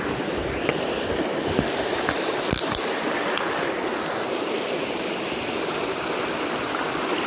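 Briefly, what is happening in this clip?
Shallow rocky creek rushing over stones and through small riffles: a steady, even rush of water.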